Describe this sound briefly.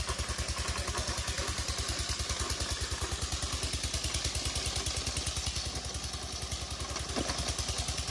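The engine of a stone-grinding machine running steadily, with a couple of sharp knocks of crowbars on rock.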